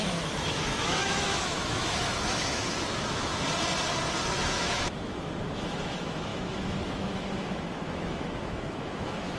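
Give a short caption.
Surf washing on the beach with wind on the microphone.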